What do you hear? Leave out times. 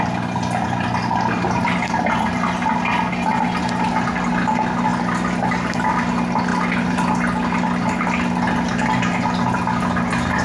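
Aquarium hang-on filter running: water trickling and splashing steadily into the tank in a fine, irregular patter, over a low steady hum.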